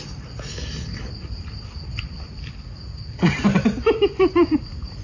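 Crickets chirring steadily in a night-time garden. About three seconds in, a man's voice gives a short run of quick pulses that fall in pitch, louder than the insects.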